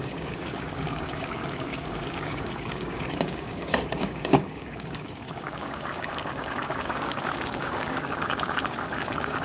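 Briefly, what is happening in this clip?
A pot of green beans, potatoes and ham hock simmering, the broth bubbling with a steady crackling fizz.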